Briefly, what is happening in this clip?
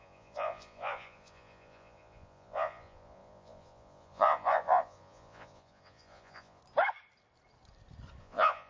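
Australian Cattle Dog barking: about a dozen short, sharp barks in irregular bunches of one to three.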